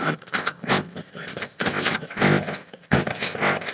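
Hand saw cutting through a perforated plastic panel, with a rasping stroke about two to three times a second.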